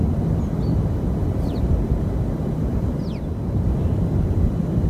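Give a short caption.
Wind rumbling on the microphone, with a few faint, brief bird chirps, some falling in pitch.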